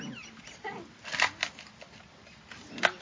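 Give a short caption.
A litter of puppies eating together from a metal bowl.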